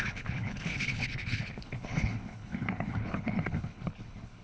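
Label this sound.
water splashing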